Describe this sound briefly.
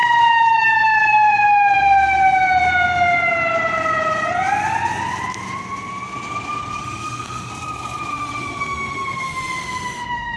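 A fire truck's diesel engine rumbles as it pulls out.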